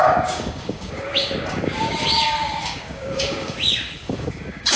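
Sheep bleating in the pens, with several short, high, sharply rising calls among the bleats. A loud sudden noise comes right at the start.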